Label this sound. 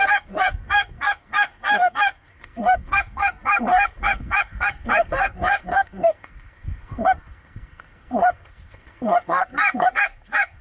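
goose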